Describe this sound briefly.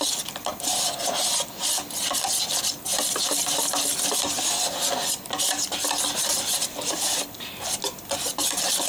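Wire whisk beating thick tempura batter in a stainless steel pan: rapid wet stirring with the wires scraping and clicking against the metal.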